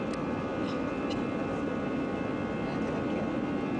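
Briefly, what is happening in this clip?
Airbus A320's twin turbofan engines heard from inside the cabin, spooling up to takeoff thrust.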